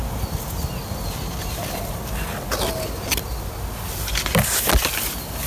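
Outdoor ambience: a low rumble of wind on the microphone with a few faint bird chirps, and near the end two sharp clicks close together, the second much louder.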